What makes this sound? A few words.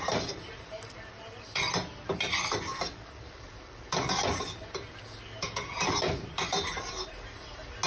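stirring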